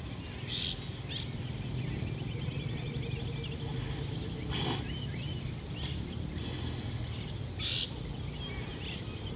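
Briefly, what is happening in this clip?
A constant high-pitched insect trill from the bush.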